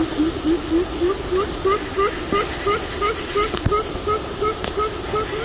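A coucal calling: a fast, even run of short, low hooting notes, about three a second. A steady high insect buzz runs underneath, and a single sharp click comes about three and a half seconds in.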